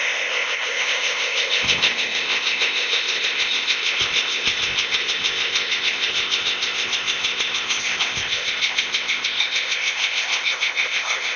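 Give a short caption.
HO scale model SW8 diesel switcher locomotive running on the track.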